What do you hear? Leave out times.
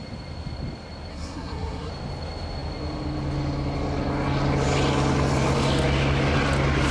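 Norfolk Southern SD70ACe diesel locomotive approaching at the head of a track geometry train.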